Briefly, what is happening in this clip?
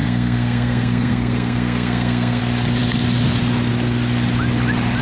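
An Island Packet 35 sailboat's inboard diesel engine running at a steady speed, with water rushing along the hull.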